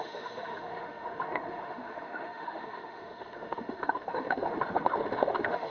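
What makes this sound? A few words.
scuba bubbles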